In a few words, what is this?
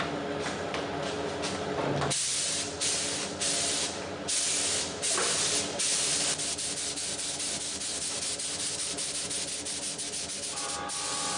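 spray gun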